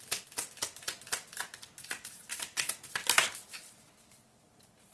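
A deck of reading cards being shuffled by hand: a fast run of crisp card flicks, several a second, that stops about three and a half seconds in.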